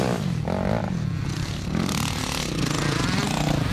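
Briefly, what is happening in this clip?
Classic twinshock motocross bikes racing, several engines revving up and down as they accelerate over the track.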